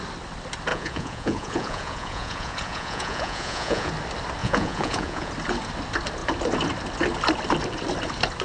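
Steady wind and water rushing around a small boat on open water. About halfway through, a hooked fish splashes at the surface beside the hull, with scattered short splashes and knocks as it is brought up and lifted aboard.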